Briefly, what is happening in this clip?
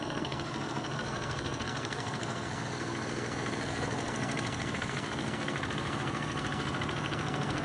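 Single-cylinder diesel engines of Kubota two-wheel walking tractors chugging steadily under load while hauling trailers of rice sacks through deep mud.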